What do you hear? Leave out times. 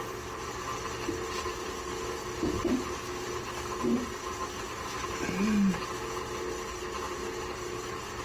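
Delta (Rockwell) drill press running steadily, spinning an intake valve in its chuck.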